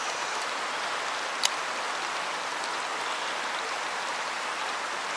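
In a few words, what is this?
running water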